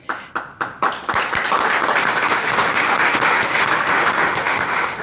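Audience applauding, many people clapping at once. The applause starts a moment in, fills out about half a second in, and thins out near the end.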